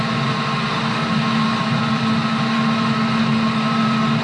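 JR 211-series electric train running steadily: a continuous hum from the traction motors and their external cooling fans, with a faint high whine over running noise.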